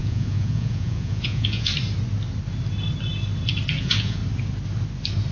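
Computer keyboard keystrokes: a few scattered taps in small clusters as digits are typed in, over a steady low hum.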